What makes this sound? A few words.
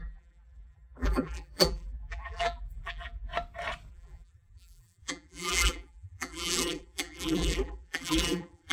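lathe and file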